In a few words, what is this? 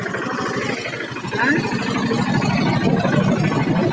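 tractor engine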